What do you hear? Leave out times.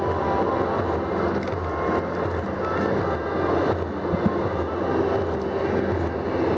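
Steady engine and road noise of a moving vehicle, heard from inside the cabin.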